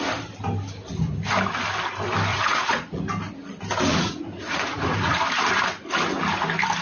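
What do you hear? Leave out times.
Water sloshing and splashing in a steel bowl as rubber-gloved hands swirl and squeeze stinging nettle leaves to rinse them, in irregular bursts.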